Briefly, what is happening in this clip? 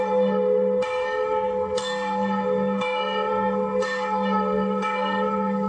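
Church tower bells swinging and ringing.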